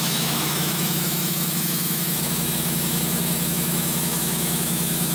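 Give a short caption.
Wood-Mizer LT15 portable band sawmill running steadily as its blade cuts through a log.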